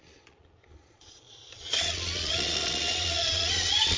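Cordless drill starting about halfway in and running steadily as it drills out a screw hole in the window frame, its pitch rising slightly near the end.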